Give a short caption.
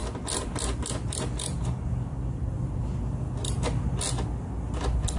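Hand ratchet clicking as it drives the fairing side-panel screws back in.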